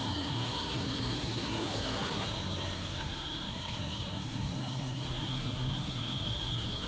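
Eachine E58 pocket quadcopter in flight, its small motors giving a steady high whine that drifts slightly in pitch as the throttle changes. A single sharp click about two and a half seconds in.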